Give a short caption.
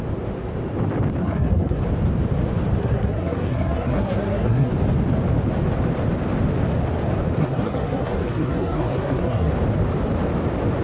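Wind rushing over the microphone of a bike-mounted action camera while riding.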